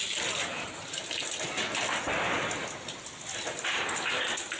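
Water from a garden hose spraying and splattering over a Rottweiler's coat and the wet brick pavers as the dog is hosed down for a bath, with a short loud burst about two seconds in.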